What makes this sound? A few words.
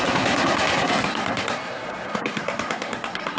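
engine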